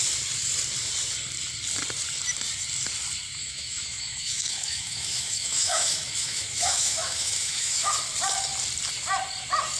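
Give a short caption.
Night field ambience: a steady, high-pitched chorus of insects, with many short, lower calls scattered through it.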